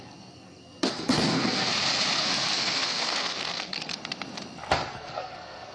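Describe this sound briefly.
Fireworks going off.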